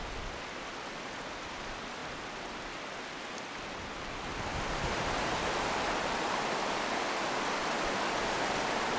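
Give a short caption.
Mountain stream rushing over rocks.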